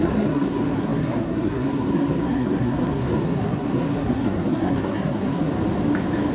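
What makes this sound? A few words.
machine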